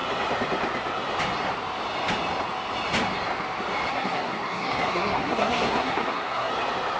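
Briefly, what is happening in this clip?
Container freight train passing close by, its wheels clattering over rail joints with a heavy steady rumble.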